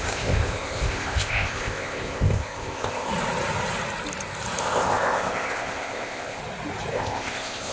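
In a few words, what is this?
waves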